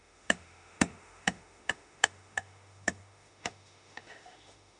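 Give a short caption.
A wooden stick knocking on bricks as they are set in place.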